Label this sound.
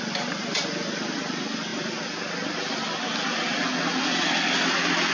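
engine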